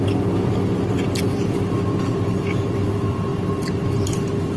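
A few light clicks of a metal spoon against a ceramic plate while eating, over a steady low background hum.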